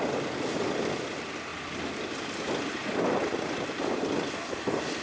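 Dump truck engine running while its raised tipper bed unloads dirt, with a steady rushing noise and a couple of louder surges partway through. Wind buffets the microphone.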